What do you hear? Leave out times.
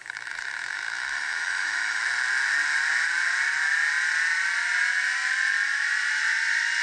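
Four MiniScribe 3425 hard drives with their covers off spinning up together: a whir that starts suddenly.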